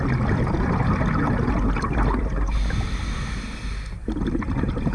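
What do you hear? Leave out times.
Scuba diver breathing through a regulator underwater.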